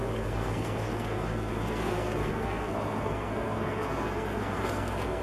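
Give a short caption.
Low steady engine hum of a passing ship over water washing and wind buffeting the microphone.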